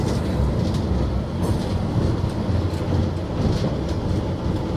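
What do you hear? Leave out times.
Locomotive horn sounding the grade-crossing signal: two long blasts, a short one and a long one. After it the locomotive runs on with a steady rumble and some clickety-clack from the wheels on the rails, heard from the cab.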